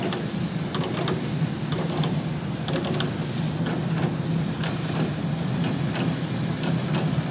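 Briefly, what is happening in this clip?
Steady rushing noise of a moving train with a low steady hum.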